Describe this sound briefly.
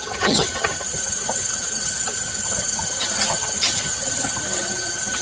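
Insects calling in a steady high drone.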